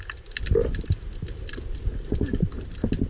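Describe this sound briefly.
Underwater sound through a diving camera: a low muffled rumble of moving water with scattered small clicks and crackles.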